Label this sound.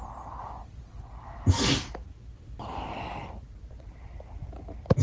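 breathing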